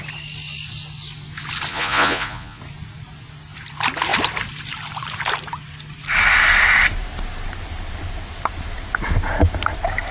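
Lake water sloshing and splashing around a GoPro at the surface in several short swishes. About six and a half seconds in there is a brief loud rush, then the sound turns muffled and low, with sharp clicks and ticks as the camera sits underwater.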